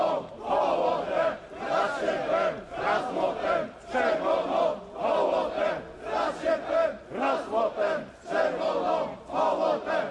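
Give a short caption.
A crowd of marchers chanting in unison.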